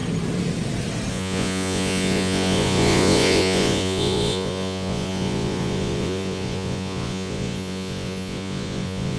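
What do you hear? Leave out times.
Road traffic: motor vehicle engines running and passing, with engines revving at times.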